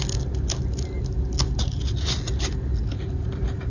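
Baseball trading cards handled and shuffled by hand, card stock sliding and flicking against card stock in short, faint swishes, over a low steady hum.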